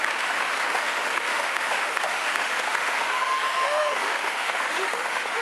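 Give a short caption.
Large theatre audience applauding, a dense clapping kept up steadily without let-up, with a few voices calling out over it.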